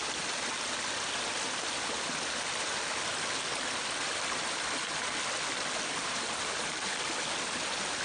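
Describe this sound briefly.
Shallow forest stream running over and between rocks, a steady rush of water spilling through a small cascade.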